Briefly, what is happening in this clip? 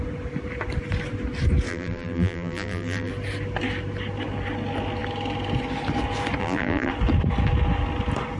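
A wood-grain magic box and a box of playing cards handled and set down on a glass tabletop: scattered light taps, scrapes and knocks.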